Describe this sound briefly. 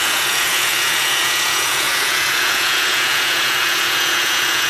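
BDB 803 handheld diamond core drill running steadily under load as it bores into concrete, wet, with the water feed connected: a steady high motor whine over a constant grinding hiss.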